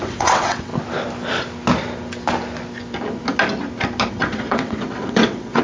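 Handling noise of a metal desktop computer case as its side panel is fitted and fastened: a run of sharp clicks and knocks with scraping in between.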